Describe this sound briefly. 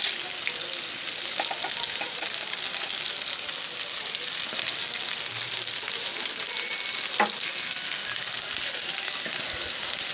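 Diced pork frying in a hot pan: a steady sizzle full of small crackles and pops.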